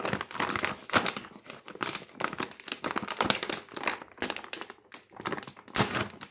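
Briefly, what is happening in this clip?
A foil-lined Doritos Dinamita snack packet crinkling loudly as hands handle it and pull it open.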